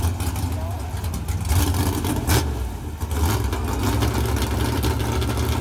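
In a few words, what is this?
drag car engine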